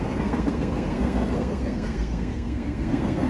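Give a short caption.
Freight train rolling past at speed: a steady low rumble with the clickety-clack of steel wheels on the rails as a string of autorack cars goes by, swelling and easing slightly as the cars pass.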